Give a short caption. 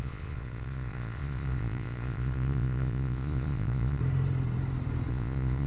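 BMW S1000R's inline-four engine.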